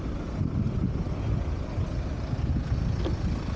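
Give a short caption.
Uneven low wind buffeting on the microphone of a moving bicycle, mixed with the noise of car traffic queued close alongside.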